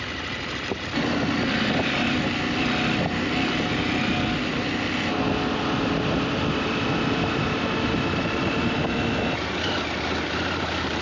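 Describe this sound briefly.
KTM 890 Adventure R's parallel-twin engine running as the bike is ridden off-road, with wind noise on the helmet microphone. Past the midpoint it settles to a steadier, lower note. The sound changes abruptly a few times.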